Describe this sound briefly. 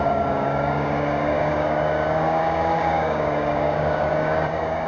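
Snowmobile engine running steadily as the machine ploughs through deep powder snow.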